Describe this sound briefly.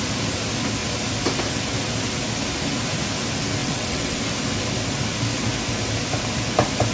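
Food sizzling in a frying pan.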